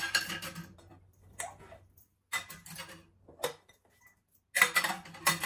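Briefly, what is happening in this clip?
Dishes being washed at a kitchen sink: the tap runs with clinks and knocks of a steel pot, plate and wooden cutting board.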